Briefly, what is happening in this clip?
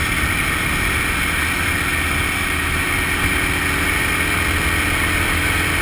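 Honda scooter engine running while riding along a road.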